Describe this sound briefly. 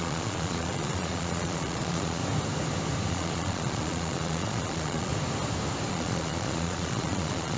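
Steady cabin noise of an Airbus A319 airliner in descent: the rush of air along the fuselage over the low drone of its jet engines, unchanging throughout.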